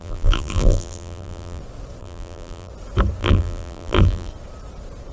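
Pileated woodpecker pecking at a wooden platform feeder: sharp knocks, two a little under half a second in and three more close together around the middle.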